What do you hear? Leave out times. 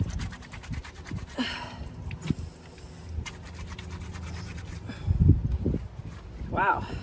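A wet cloth rag being scrubbed and wrung out by hand over a laundry sink, with many small wet clicks and drips. A low thump comes late on.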